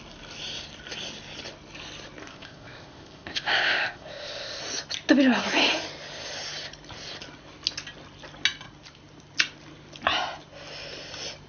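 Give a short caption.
Eating sounds at the table: scattered wet mouth clicks and smacks from chewing and fingers in rice.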